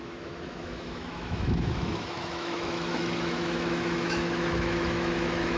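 Car engine idling with a steady hum that grows slightly louder, and a low thump about one and a half seconds in.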